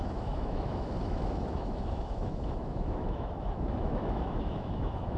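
Steady wind buffeting on the microphone of a camera riding on a moving bicycle, a dense low rumble with no break.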